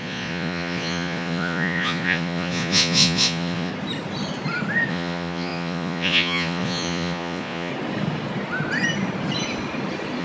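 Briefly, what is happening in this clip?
Birds calling.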